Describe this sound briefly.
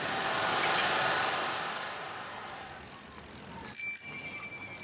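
A soft rushing noise swells and fades.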